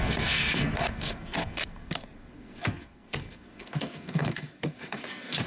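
Plastic interior trim at a Jeep Wrangler JL's door sill being pushed and snapped into place by hand: a rubbing scrape in the first second, then a string of sharp clicks and taps.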